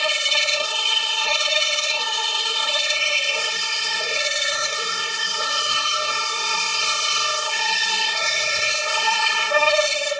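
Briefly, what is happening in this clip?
Fire engine's two-tone siren (German Martinshorn) sounding steadily, alternating between a high and a low note, as the truck drives up on an emergency run.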